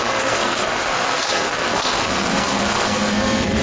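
Small boat's outboard motor running with a steady buzzing drone, setting in about halfway through over outdoor wind noise, with a few sharp clicks.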